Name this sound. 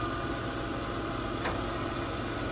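milling machine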